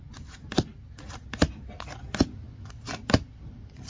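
2023-24 Panini NBA Hoops basketball cards being flipped through by hand, a short sharp snap about once a second as each card is slid off the stack, with faint rustling of card stock between.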